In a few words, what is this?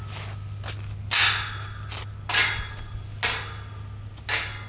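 footsteps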